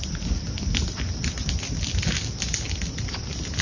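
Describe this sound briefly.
Pile of dry brush crackling and popping as it catches fire and the flames build.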